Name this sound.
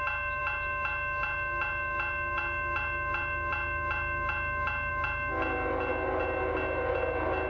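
crossing bell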